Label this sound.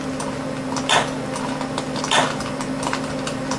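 computer mouse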